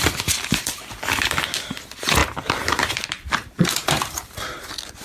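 Plastic DVD case being broken and twisted apart by hand: irregular crackling and snapping, busiest in the first couple of seconds and thinning out toward the end.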